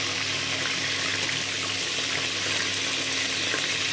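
Cubes of pork belly deep-frying in hot oil in a pot: a steady sizzle, with a low hum underneath.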